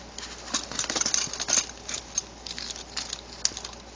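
A Chihuahua nosing and pawing through a bag of odds and ends: quick, irregular rustling and crinkling, thickest for about a second near the start, then scattered rustles and clicks.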